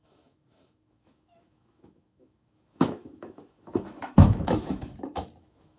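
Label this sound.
falling table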